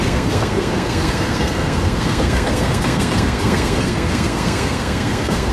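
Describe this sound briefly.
Freight cars of a mixed-freight train rolling past, their wheels clicking over rail joints above a steady rumble.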